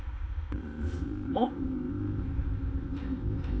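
Car engine running, heard from inside the cabin: a steady low rumble with a level hum over it, starting under a second in.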